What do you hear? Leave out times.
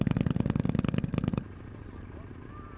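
Motorcycle engines.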